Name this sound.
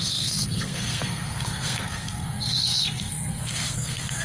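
cat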